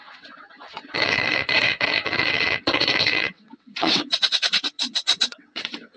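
Small steel shotgun lock and trigger parts jangling and clinking as they are handled. A dense metallic rattle lasts about two seconds, then a quick run of clicks comes at about six a second.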